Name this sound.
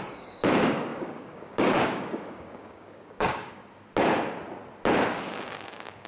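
firework cake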